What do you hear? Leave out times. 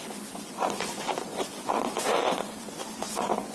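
Hands working crochet thread with a fine hook over a paper pattern sheet.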